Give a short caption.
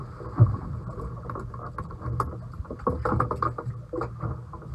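A boat's engine running steadily, with irregular sharp knocks and thuds over it.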